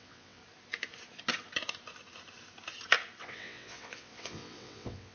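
Scattered light clicks and taps of handling, starting about half a second in, as a plastic head-mounted magnifier visor is pulled on and settled and the circuit board is handled on the desk.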